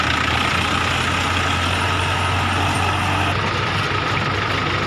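Heavy engine, tractor or truck type, running steadily with a constant low hum; its tone shifts slightly about three and a half seconds in.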